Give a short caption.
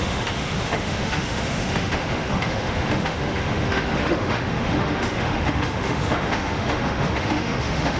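Goods wagons of a steam-hauled freight train rolling past close by, their wheels clattering over the rail joints.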